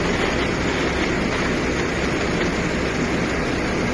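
Fire truck engine running steadily to work its aerial ladder: a constant rumble with a hiss over it.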